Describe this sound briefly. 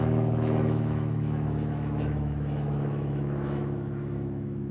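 Piston engine and propeller of a single-engine high-wing light plane flying overhead and moving away. It is a steady hum with a stack of tones, fading gradually.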